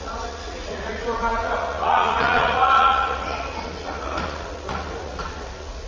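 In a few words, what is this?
crowd voices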